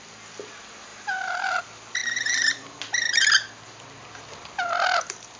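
Rainbow lorikeets giving four short calls while feeding. The second and third are higher and raspy; the first and last are lower and dip slightly in pitch.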